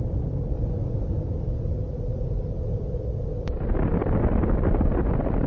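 Deep, continuous rumble of a huge explosion. A little before three and a half seconds in it grows louder and rougher, reaching higher in pitch.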